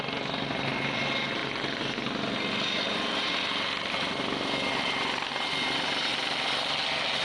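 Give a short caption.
Westland Lynx helicopter flying close by: a loud, steady rotor and turbine sound with a constant low hum.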